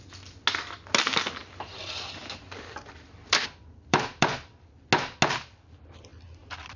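Hammer tapping finish nails into a white oak board, heard as sharp knocks, several in quick pairs. Between the knocks there is scraping and rustling as the board and tools are handled.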